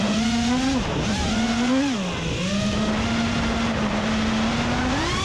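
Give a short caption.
FPV quadcopter's motors and propellers whining, heard from on board the drone, the pitch rising and dipping as the throttle changes.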